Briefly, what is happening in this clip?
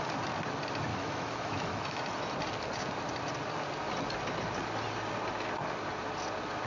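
Safari vehicle's engine running as it drives slowly along a rough dirt bush track, a steady hum with a few sharp knocks and rattles.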